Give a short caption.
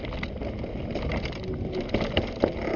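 Mountain bike riding fast down a rough dirt trail: wind buffeting the microphone, with tyre noise and frequent clicks and knocks as the bike rattles over rocks and roots.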